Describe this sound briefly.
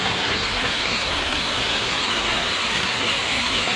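Waterfall: a steady, loud rush of falling water.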